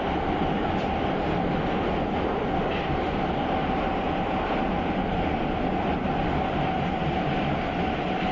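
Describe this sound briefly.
Prague Metro Line B train (81-71M stock) running on the rails with a steady loud rumble.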